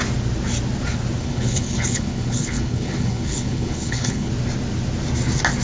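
Dry-erase marker faintly squeaking and scratching on a whiteboard in short strokes as an arrow and letters are drawn, over a quiet low room hum.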